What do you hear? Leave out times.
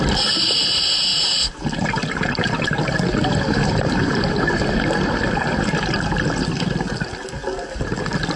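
A scuba diver breathing through a regulator underwater.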